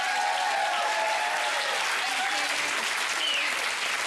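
Studio audience applauding, a steady clapping all through, with a few voices rising over it in the first two seconds.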